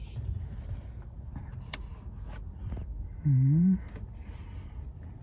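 A man's short wordless hum, rising in pitch for about half a second, a little past halfway, over faint handling noise; one sharp click about one and a half seconds in.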